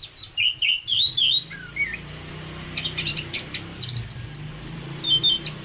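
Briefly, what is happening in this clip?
Chestnut-capped thrush (anis kembang) singing: a fast, varied, almost unbroken stream of high chirps, whistled notes and short trills.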